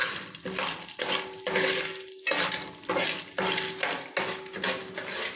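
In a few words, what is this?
stirring spoon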